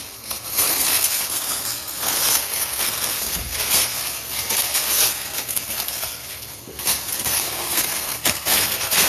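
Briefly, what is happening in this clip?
Tissue paper rustling and crackling as it is handled and stuffed into paper gift bags.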